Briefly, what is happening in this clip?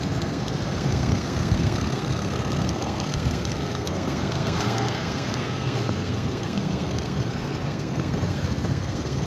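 Steady engine and road noise heard from on board a moving vehicle, with a constant rushing noise over the microphone.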